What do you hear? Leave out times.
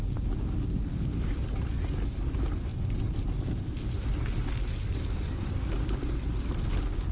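Wind buffeting the microphone of a camera on a mountain bike riding fast down a dirt track, under a steady low rumble of the tyres on the ground. Frequent short rattles and clicks from the bike run through it.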